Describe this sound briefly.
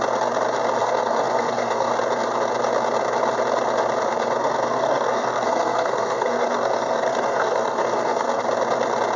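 Craftsman 6-inch metal lathe running steadily, driving a gear cutter through a steel change-gear blank to cut a tooth space.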